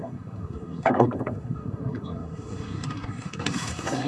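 Steady wind and choppy water around a small wooden boat, with a sharp knock about a second in and a brief rush of handling noise near the end as the camera is moved.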